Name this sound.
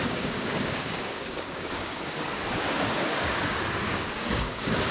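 sea waves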